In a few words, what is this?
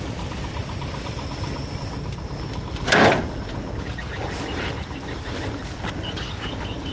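outdoor ambience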